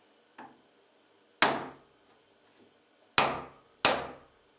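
Hammer blows on a pine board: a light tap, then four sharp knocks, the last three in quick succession, each ringing briefly.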